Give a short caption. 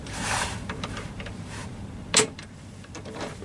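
Three-jaw lathe chuck worked by hand with a T-handle chuck key: a string of sharp metallic clicks and clinks as the key and jaws are turned and steel parts knock together.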